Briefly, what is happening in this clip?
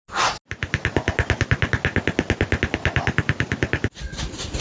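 Makeup-application sounds on an apple: clicks and taps on a foundation bottle.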